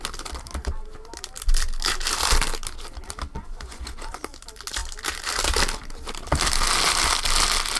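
Foil trading-card pack wrappers being torn open and crinkled by hand: irregular bursts of crackling rustle with small clicks, loudest about one and a half seconds in and again between about five and a half and seven and a half seconds in.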